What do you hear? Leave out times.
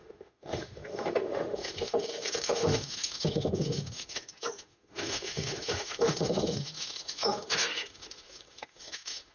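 Hand work on a manual transmission's shifter housing.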